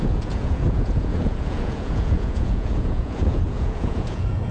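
Heavy wind buffeting the microphone over water washing against a hull. About four seconds in, the sound changes to a steadier low hum.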